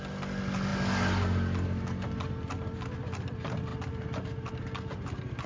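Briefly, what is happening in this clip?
A horse's hooves clip-clop at a steady trot on a paved road as it pulls a cart.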